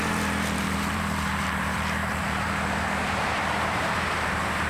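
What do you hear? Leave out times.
Car driving: steady engine and road noise.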